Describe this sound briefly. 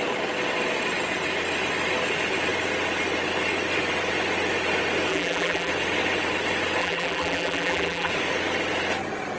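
2018 Versatile 265 tractor's diesel engine running steadily, with its hydraulic system pushing oil through an SCV remote valve that has been hosed to itself to flush it, because the valve is not seating and is bypassing oil.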